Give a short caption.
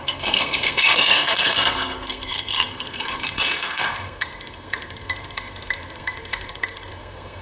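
Metal parts of a partly disassembled 3.5-inch hard drive clinking and knocking against each other and the workbench as they are handled.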